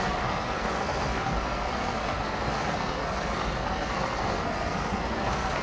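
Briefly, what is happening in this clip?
Fast-flowing rocky mountain stream, water rushing steadily over and around boulders.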